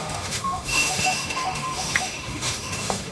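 A metal bell clanking a few times at irregular intervals, its tones ringing on between strikes.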